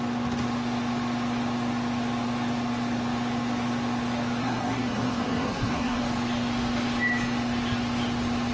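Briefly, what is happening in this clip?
A steady mechanical hum from a running appliance, with a few sharp clicks.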